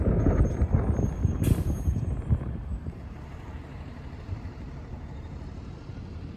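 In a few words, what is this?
trolley bus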